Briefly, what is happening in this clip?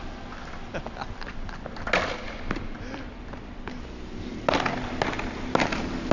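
Skateboard on 52 mm wheels rolling over smooth concrete, broken by dozens of sharp, irregular clacks as the tail pops and the board and wheels slap down on landings of flip tricks.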